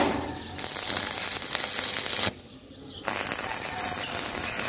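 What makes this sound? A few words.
welding arc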